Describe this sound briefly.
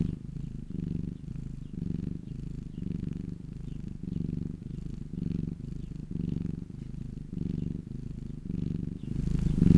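Domestic cat purring.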